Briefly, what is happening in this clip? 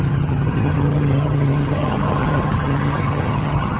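Emergency vehicle siren over a steady street and engine rumble.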